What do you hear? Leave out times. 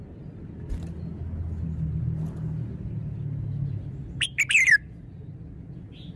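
Red-whiskered bulbul singing.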